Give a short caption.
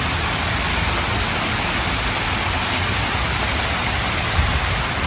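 Water cascading down an artificial rock waterfall and splashing into its pool: a steady rushing hiss, with an uneven low rumble beneath it.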